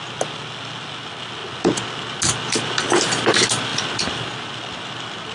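Computer input clicks: one faint click, then a quick scatter of about ten sharp clicks between two and four seconds in, over faint background hiss.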